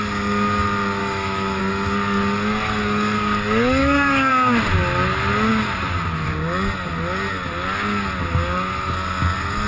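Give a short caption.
2009 Ski-Doo Summit 800's two-stroke twin engine running as the sled rides through snow, its pitch rising and falling with the throttle.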